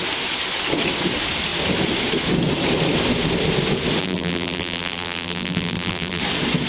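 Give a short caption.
Steady rain falling.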